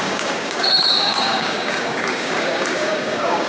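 Wrestling-gym hall noise: spectators' voices and scattered sharp knocks, with a brief high steady tone about half a second in.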